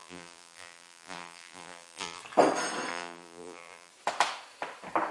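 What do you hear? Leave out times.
A ladle clinking and scraping against the stainless-steel inner pot of an electric pressure cooker and a ceramic bowl as soup is served: a string of short knocks and clinks.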